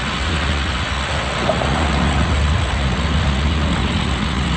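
Wind noise on the microphone of a camera riding on a moving bicycle: a steady low rumble with a hiss of air and road noise.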